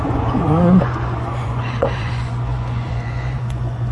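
A single sharp metallic click about one and a half seconds in: a steel retaining clip springing out of a U-joint bearing cap's groove as it is pried with snap-ring pliers. It sits over a steady low hum, with a brief murmur of voice about half a second in.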